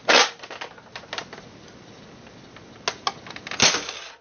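Red Nerf Longshot dart blaster, modified with its air restrictors removed and a stronger spring, handled with a few sharp plastic clicks and clacks, then fired with one loud sharp thunk a little before the end.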